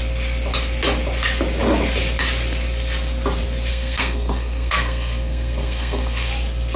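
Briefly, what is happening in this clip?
Chicken breast strips frying in hot butter in a white frying pan, a faint steady sizzle, while a metal spoon stirs them and clicks against the pan now and then.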